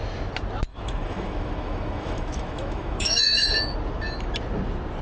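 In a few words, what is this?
chain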